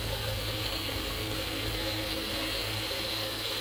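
Boat motor running with a steady drone and a constant hiss, heard from an underwater fishing camera towed in the water.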